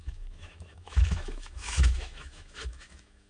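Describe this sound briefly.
Scattered clicks, clunks and a few low thumps as a rotary hammer is handled and worked on at the bench.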